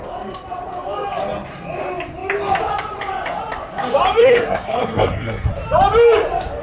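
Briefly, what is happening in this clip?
Several voices shouting and calling out at a distance across a football ground, overlapping.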